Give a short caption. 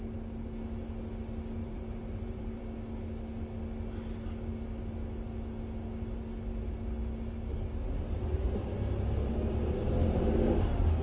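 Mercedes-Benz Citaro C2 G NGT hybrid articulated city bus.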